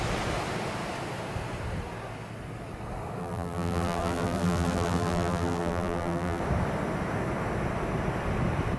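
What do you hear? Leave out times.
Ocean surf breaking and washing up a sandy beach, swelling and easing as each wave comes in.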